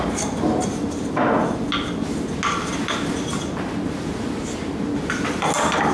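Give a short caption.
Walnut strips being picked up, knocked together and set down on a wooden workbench: a scatter of sharp wooden knocks and clacks.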